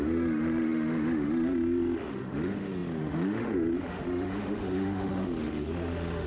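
Honda motocross dirt bike engine at close range, revving hard and falling back several times as the rider works the throttle and gears while accelerating up the track. The revs drop briefly about two seconds in and again near the end, with a steadier stretch at high revs between.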